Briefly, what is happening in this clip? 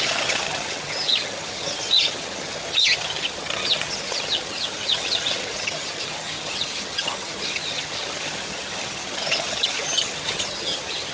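Outdoor birdsong: many small birds chirping in short, sharp notes throughout over a steady background hiss, with a few longer, fuller calls now and then.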